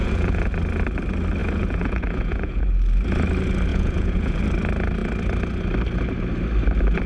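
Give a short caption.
Briggs & Stratton LO206 single-cylinder four-stroke kart engine idling steadily.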